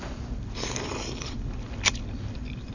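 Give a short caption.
A person eating chicken noodle soup close to the microphone.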